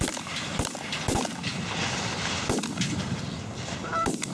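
A volley of shotgun blasts from several hunters firing at Canada geese overhead: about five shots at uneven spacing through the first few seconds, with a last shot near the end. A few Canada goose honks are heard near the end.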